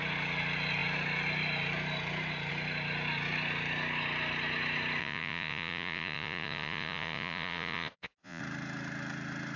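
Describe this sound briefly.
Engine of a 7 HP petrol power weeder running steadily under load as its rotor blades churn the soil.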